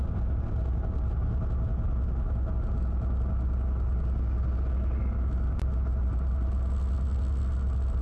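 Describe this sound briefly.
Semi truck's diesel engine running steadily while driving on a snowy road: a strong, steady low drone heard from inside the cab.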